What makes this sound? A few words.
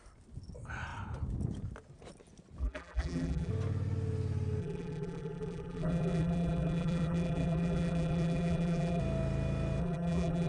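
riding mower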